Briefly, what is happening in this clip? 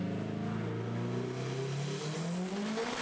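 Turbocharged Honda S2000 engine making a dyno pull.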